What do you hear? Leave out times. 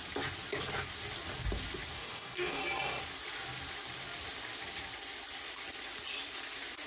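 Onions sizzling steadily in a pot.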